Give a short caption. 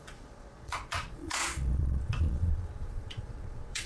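A handful of sharp clicks and snaps from a small squeeze-tab hose clamp and pipe being worked loose at a motorcycle's air box.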